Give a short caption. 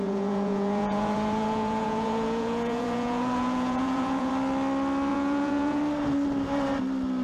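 Legends race car engine, a four-cylinder Yamaha motorcycle engine, heard from inside the cockpit under racing load.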